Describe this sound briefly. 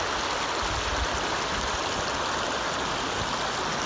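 Shallow mountain stream running over rocks and stones: a steady rush of water.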